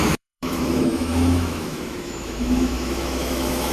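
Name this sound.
tractor engine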